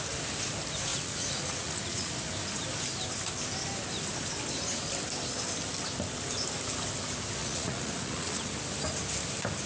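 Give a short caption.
Steady market ambience around aquarium fish stalls, with water trickling into the tanks and faint background chatter.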